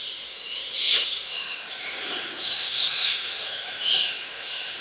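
Songbirds singing, a run of short chirping phrases one after another, over faint steady outdoor background noise.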